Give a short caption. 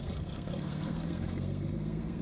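Caterpillar D8 bulldozer's diesel engine.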